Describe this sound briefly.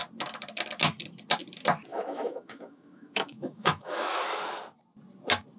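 Small magnetic balls clicking sharply as they snap together one after another.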